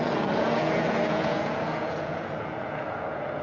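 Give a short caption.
A pack of endurance prototype race cars running together, many engines at once, their pitches rising and falling as the cars pass. The sound swells, eases.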